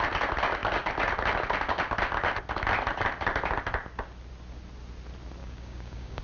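Applause, a dense patter of clapping that stops abruptly about four seconds in, leaving a steady soundtrack hiss.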